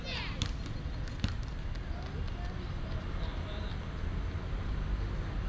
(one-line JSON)
{"title": "建功公園, East Dist., Hsinchu City - in the Park", "date": "2017-10-06 18:33:00", "description": "in the park, Childrens play area, traffic sound, Father and children playing basketball, Binaural recordings, Sony PCM D100+ Soundman OKM II", "latitude": "24.79", "longitude": "121.00", "altitude": "57", "timezone": "Asia/Taipei"}